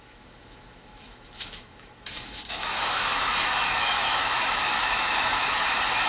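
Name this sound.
heat gun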